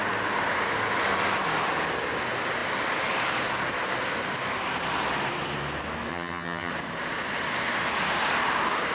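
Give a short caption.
Road traffic at a city junction: cars running and passing steadily.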